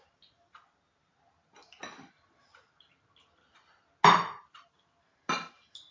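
Metal spoon clinking against glass bowls and a plate while food is served: three short clinks, the loudest a little past halfway, with faint small scrapes and taps between.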